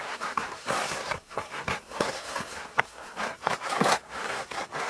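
A sheet of winter birch bark being pried and peeled off a log with a blade, giving irregular crackling and scraping with a few sharp snaps.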